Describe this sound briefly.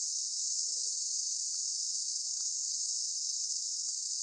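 A dense insect chorus keeps up a steady, unbroken high-pitched buzz.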